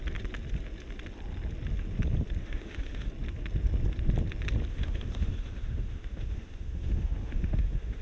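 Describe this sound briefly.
Mountain bike riding over a rough dirt and rock trail: the frame and chain rattle, with scattered knocks from the tyres over stones and heavy wind buffeting on the microphone.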